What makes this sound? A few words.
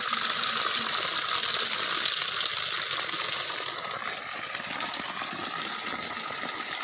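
gushing water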